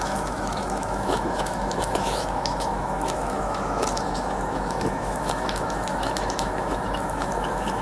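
Slices of beef sizzling on a tabletop grill plate: a steady hiss with scattered small crackling pops of spitting fat.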